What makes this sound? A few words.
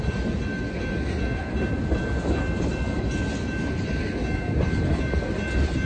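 train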